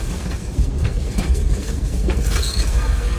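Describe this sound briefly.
Off-road side-by-side vehicle's engine running steadily at low speed on a rough dirt trail, with scattered knocks, creaks and rattles as it goes over the bumps.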